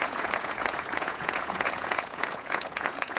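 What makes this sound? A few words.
crowd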